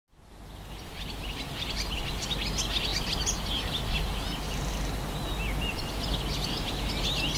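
Small birds chirping and twittering in quick, short calls over a steady low outdoor background rumble, fading in at the start.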